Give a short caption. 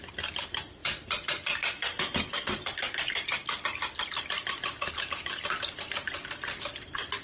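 Wire whisk beating raw eggs in a mixing bowl.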